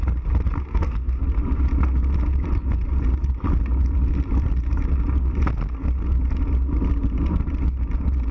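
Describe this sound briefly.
Mountain bike rolling fast down a dirt and gravel trail, heard from a camera mounted on the bike: a loud, steady rumble of wind on the microphone and rolling tyres, with many small clicks and rattles from the bike.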